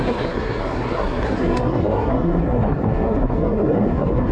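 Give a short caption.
Steady wind rush on a bicycle-mounted action camera's microphone, mixed with the tyres rolling on a paved path while riding.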